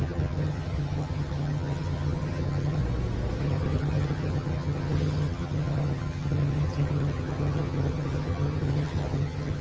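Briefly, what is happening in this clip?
Volvo B9TL double-decker bus heard from inside the cabin while driving: its rear-mounted six-cylinder diesel and drivetrain give a steady low rumble, with faint whines that glide up and down in pitch as the bus speeds up and slows.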